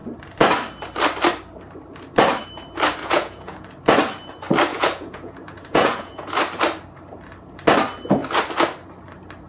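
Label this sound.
toy blaster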